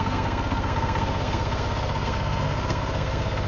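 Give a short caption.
Walk-behind power tiller's engine running steadily under load while ploughing dry soil.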